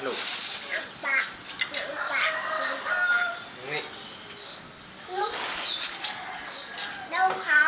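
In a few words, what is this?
bird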